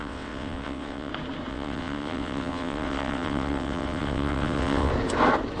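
An e-bike rolling on a gravel path: a steady crunch of tyres with a faint, even hum from the Bosch drive, growing a little louder. About five and a half seconds in there is a short scraping burst as the brakes are applied.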